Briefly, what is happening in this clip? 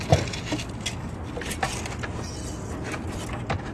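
A dog moving and sniffing right beside the camera on the ground: scattered clicks and rustles.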